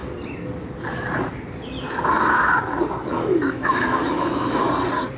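A bear growling in several rough bursts, with birds chirping faintly in the background.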